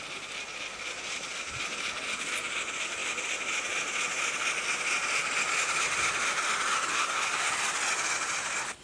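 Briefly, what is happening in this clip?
Ride-on miniature live-steam locomotive running past on its track, growing louder as it nears.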